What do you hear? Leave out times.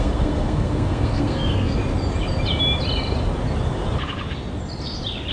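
Small birds chirping and calling in short bursts over a steady low outdoor rumble.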